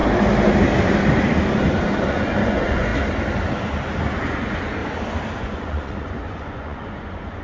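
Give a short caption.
Historic 1913 MAN tramcar with a trailer rolling along grass-covered track.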